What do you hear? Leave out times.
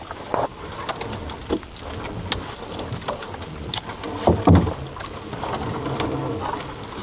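Gill net being hauled by hand into a small boat: a steady wash of water and net sounds, with scattered sharp knocks against the boat.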